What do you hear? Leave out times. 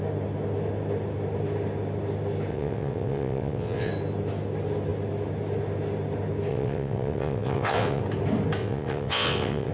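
A steady low mechanical hum throughout, with sharp metal clinks of a metal spoon against a stainless steel saucepan.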